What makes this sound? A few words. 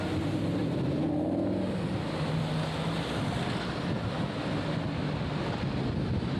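sports car engine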